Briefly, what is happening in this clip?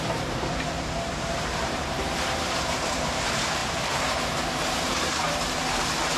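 Portable drum concrete mixer running, its motor humming steadily while bagged concrete churns and grinds in the turning drum.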